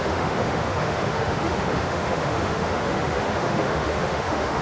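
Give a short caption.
Shallow river running over gravel and stone riffles: a steady, even babbling rush of water.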